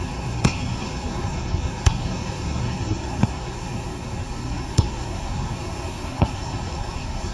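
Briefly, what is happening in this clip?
A volleyball being struck by hands in a beach volleyball rally.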